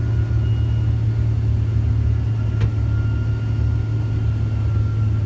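Case IH combine running under load while harvesting soybeans, heard inside the cab: a steady low drone with a faint high whine, and a single faint click about two and a half seconds in.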